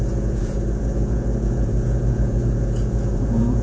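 Steady low hum in the room, with faint light scratches of a pencil marking the painted wooden tabletop.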